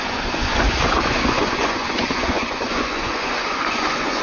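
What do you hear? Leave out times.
Mountain bike riding a rough trail, heard from a camera on the bike or rider: a steady rush of wind on the microphone and tyres on dirt and rock, with the bike rattling and scattered sharp knocks.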